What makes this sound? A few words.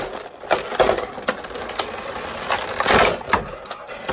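plastic bag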